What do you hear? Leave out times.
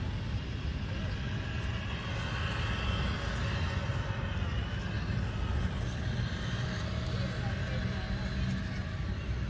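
Electric motor and gears of a 1/10-scale RC crawler whining faintly as it drives through sand, over a steady bed of outdoor noise with distant voices.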